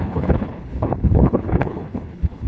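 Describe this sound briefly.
Wind buffeting the microphone in irregular gusts, a low rumbling roar.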